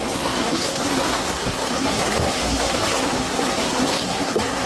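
Steady rush of water with small splashes, from cattle wading and swimming across a flooded crossing.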